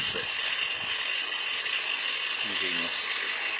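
An SDS drill working as the drive motor of a pig-roast rotisserie spit, running with a steady high-pitched whir as it turns the spit through a chain drive. Short bits of voice come over it at the start and again near three seconds.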